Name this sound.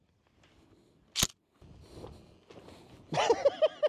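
shotgun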